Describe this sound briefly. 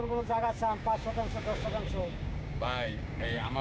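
Steady low rumble of engine and road noise heard from inside the cabin of a moving ambulance, with men talking over it.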